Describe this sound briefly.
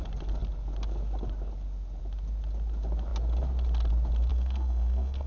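Land Rover four-wheel drive under way: a steady low engine drone with scattered knocks and rattles.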